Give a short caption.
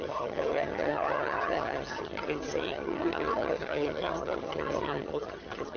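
Indistinct chatter of several people talking at once at a distance, overlapping voices with no clear words.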